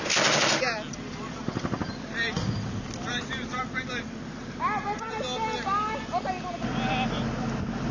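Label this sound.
machine gun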